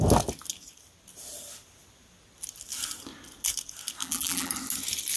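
Zelos Swordfish's stainless-steel link bracelet and extended fold-over clasp being handled. After a quiet start there is a sharp click just under four seconds in, then a run of small metallic clicks and rattles.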